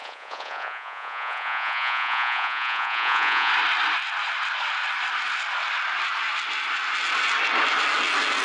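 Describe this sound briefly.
Jet noise from a Sukhoi Su-27UB's twin AL-31F turbofan engines during takeoff and low flight.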